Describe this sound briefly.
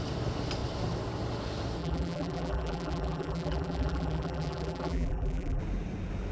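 Low steady rumble of a passing boat's engine across the water, with wind on the microphone and a few faint sharp clicks.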